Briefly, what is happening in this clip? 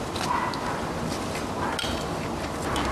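Small clicks and taps of gloved hands fitting the plastic diesel injector fuel return line and its clips.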